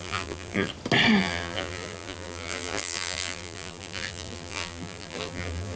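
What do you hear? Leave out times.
Close-miked chewing and crunching of Chinese takeout food.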